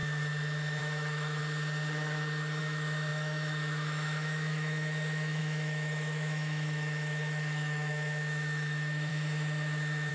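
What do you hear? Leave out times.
Festool ETS random orbital sander, fitted with 180-grit paper, running steadily against wood: a steady hum with a high whine.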